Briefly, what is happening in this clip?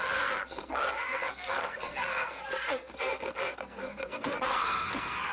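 Animals growling and snarling as they fight, mixed with men's shouts.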